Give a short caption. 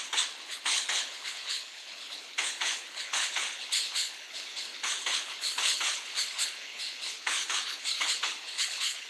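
Loaded container flatcars of a long freight train rolling past, their steel wheels clattering over the rail joints in irregular clusters of sharp clicks over a steady rolling hiss.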